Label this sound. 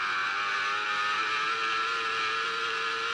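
motorcycle engine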